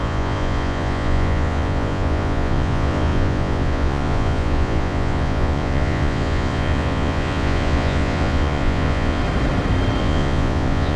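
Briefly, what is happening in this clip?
Steady low drone of a stopped BNSF GE ET44C4 diesel locomotive idling, with a faint constant hum in it.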